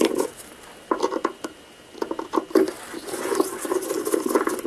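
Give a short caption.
Small screws being backed out of the head of a 1920 Millers Falls No. 772 bit brace with a screwdriver: a long, dense scratchy rattle of clicks as the screws turn, in two stretches.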